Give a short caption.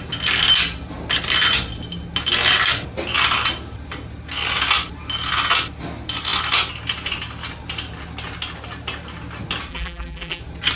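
Steel bolts clinking one after another as they are dropped and set into the main bearing caps over the crankshaft of a 4.4 V8 diesel engine block.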